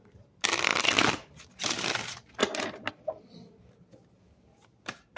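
An Ethereal Visions tarot deck being riffle-shuffled: two rapid fluttering riffles of about half a second each, followed by a few light clicks of the cards.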